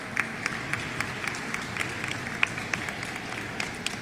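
Audience applauding lightly, with scattered, irregular hand claps over a low background hum of the room.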